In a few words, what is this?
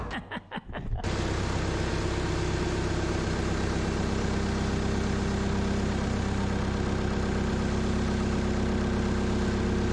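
stump grinder engine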